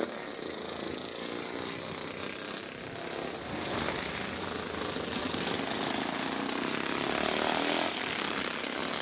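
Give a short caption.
Vintage racing motorcycles passing one after another on a street circuit, their engines revving up and down as each goes by.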